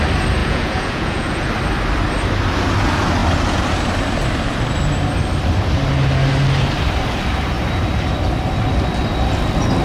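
Electric city trams running on street track through a junction, a steady rumble mixed with urban traffic noise. A low hum comes briefly about five and a half seconds in, and the sound grows louder near the end as a tram comes close.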